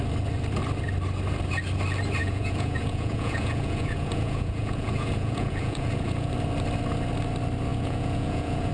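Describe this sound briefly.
Side-by-side UTV engine running at a steady speed, heard from inside the cab as it drives a rough dirt trail, with occasional rattles and knocks from the vehicle over the bumps.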